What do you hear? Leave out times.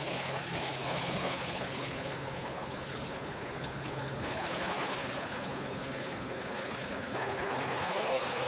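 Chainsaw running up in a tree: a steady engine drone with hiss that shifts in level several times. Short rising and falling pitched calls sound over it now and then.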